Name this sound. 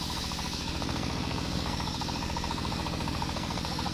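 circular saw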